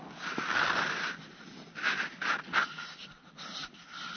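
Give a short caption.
Nylon tent fabric and a sleeping bag rustling and scraping in irregular bursts as someone shifts about inside a small tent.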